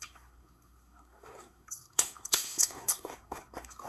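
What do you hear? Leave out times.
Plastic comb scratching across a mannequin head's scalp and hair in runs of quick short strokes, with pauses between the runs.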